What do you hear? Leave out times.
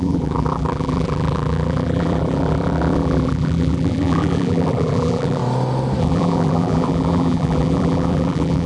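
Motorcycle engine running under way, its pitch rising and falling with the throttle.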